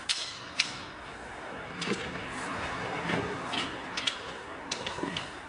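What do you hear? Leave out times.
Irregular metallic clinks and knocks of tools and steel suspension parts being handled while a front lower control arm is fitted to the steering knuckle.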